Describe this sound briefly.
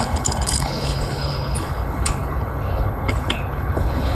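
Hand tools and loose parts clicking and rattling irregularly during reassembly under a car's steering column.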